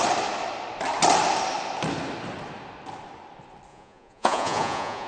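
Racquetball rally: about five sharp cracks of the ball off racquets and the court walls, irregularly spaced, each ringing on in the enclosed court's echo.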